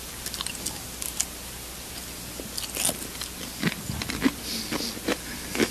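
A woman chewing a crisp communion cracker close to a handheld microphone: faint, irregular crunches, few at first and coming more often in the second half.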